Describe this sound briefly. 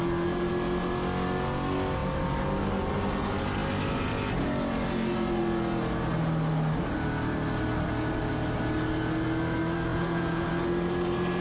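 Race car engine lapping a short oval track. The engine pulls steadily higher in pitch along each straight.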